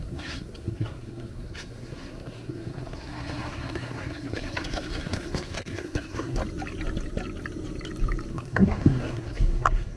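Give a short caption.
Thick palm nut juice pouring and splashing through an aluminium colander into a plastic bowl as the pulp is strained, in two long pours.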